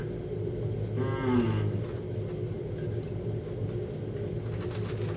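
A man chewing a bite of bread with hummus, with one low closed-mouth 'mmm' of enjoyment about a second in, its pitch falling. A steady low hum runs underneath.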